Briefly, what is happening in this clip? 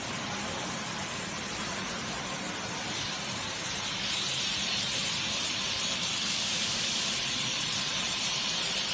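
Steady running noise of a bottled-water washing, filling and capping line and its bottle conveyors, an even mechanical rush with a hiss.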